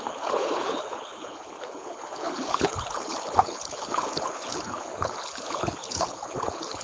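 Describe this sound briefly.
Shallow stony stream running.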